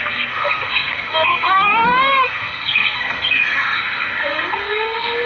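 Civet calling: a long, steady, whining cry that breaks off near the start, a few short rising, wavering cries around one and a half seconds in, then a cry that rises about four and a half seconds in and settles into a long steady note. Faint high chirps sound behind it.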